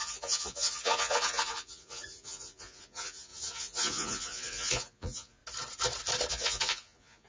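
Hand scrubbing strokes on the cabinet of a 1940s Motorola table radio as it is cleaned: irregular rubbing passes with short pauses between them.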